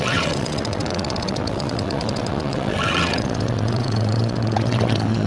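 Fishing leader grinding against a hooked fish's teeth as the fish is played on a spinning rod, a fine rapid ticking over wind and lapping water, with a risk that the leader breaks. A steady low hum joins a little past halfway.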